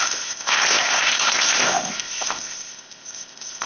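White plastic mailer envelope crinkling and rustling as it is shaken and handled, a dense crackle loudest about a second in, then fading to softer rustles.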